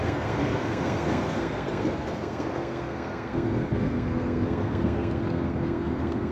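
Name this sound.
diesel locomotive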